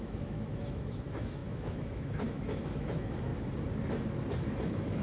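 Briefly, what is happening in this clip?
Diesel-hauled express passenger train running through the station, its wheels clattering over the rail joints with some wheel squeal. A steady low hum joins in during the later part.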